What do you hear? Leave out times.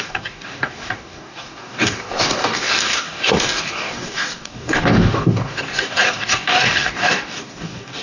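Irregular metallic clicks and clinks of a washer and nut being fitted by hand onto the upper ball joint of a Jaguar XJ front hub.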